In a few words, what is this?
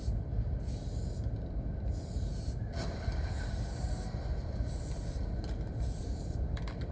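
spray can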